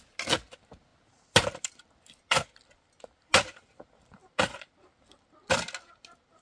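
A mattock chopping into stony soil about once a second, seven strikes in all, each a sharp hit with a short scrape of dirt and gravel. Soil scrapes briefly at the very start.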